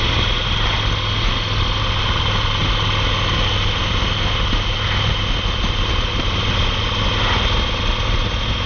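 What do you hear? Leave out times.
2008 Yamaha Roadliner's air-cooled V-twin running steadily at highway cruising speed, heard from the saddle with wind rushing over the microphone.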